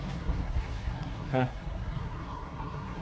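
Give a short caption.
Low steady rumble of a car rolling slowly, heard inside the cabin. After a short dropout comes steady outdoor noise of wind and small waves washing onto a sandy shore, with a low steady hum underneath.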